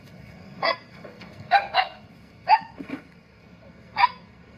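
Puppy barking in five short, high-pitched yaps, two of them in quick succession near the middle.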